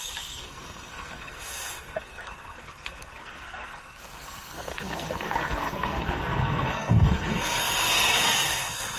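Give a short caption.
Scuba diver breathing underwater through a regulator, heard through the camera housing. Slow breath cycles go by.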